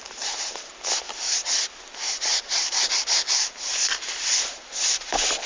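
Rustling and rubbing noises in irregular bursts, with one sharp click about four seconds in.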